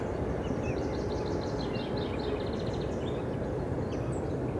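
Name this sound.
ambient rumble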